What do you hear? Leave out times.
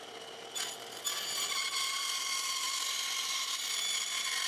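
A band saw running and cutting through small pieces of wood: a steady motor and blade tone over the rasp of the cut. It comes in a series of short takes that switch abruptly.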